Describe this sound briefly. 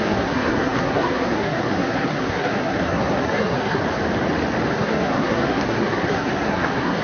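River water rushing steadily over stones.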